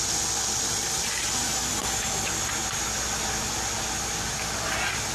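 Steady high insect drone. A sharp tap comes a little over one and a half seconds in and two lighter taps follow around two and a half seconds in, as hand tools work the fresh concrete slab.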